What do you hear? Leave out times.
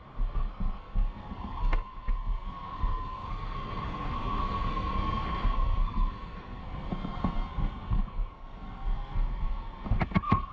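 Electric go-kart's motor whining on track, the whine rising in pitch several times as the kart accelerates and holding steady at speed, over a low rumble.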